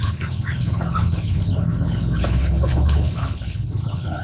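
Chickens clucking in short calls, with scattered light ticks of birds pecking at the ground.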